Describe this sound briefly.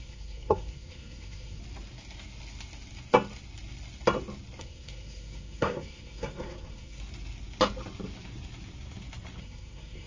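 Chopped leafy greens sizzling in a pan, a steady hiss.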